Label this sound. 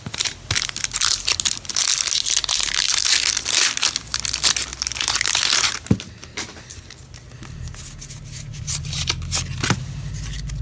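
foil wrapper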